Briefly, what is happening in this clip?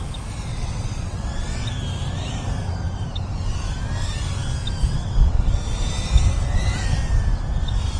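Mobula 8 micro FPV drone's motors whining in flight over rushing wind noise, the pitch rising and falling constantly with the throttle.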